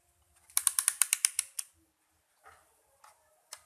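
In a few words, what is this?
clicking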